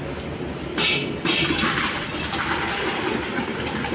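Liquid being poured into a metal cooking pot on a wood-fired stove: two sharp metal knocks about a second in, then a steady pouring splash.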